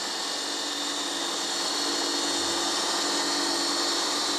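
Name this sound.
milling machine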